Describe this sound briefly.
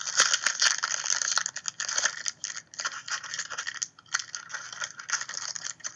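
Foil trading-card pack being handled and torn open: a continuous crinkling crackle of the wrapper, full of small sharp clicks, starting just after the pack is picked up.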